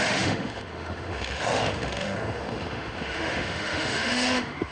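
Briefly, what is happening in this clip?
Monster truck engine revving hard, its pitch sweeping up and down again and again with the throttle as the truck climbs over junk cars.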